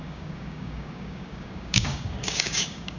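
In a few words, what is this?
desoldering pump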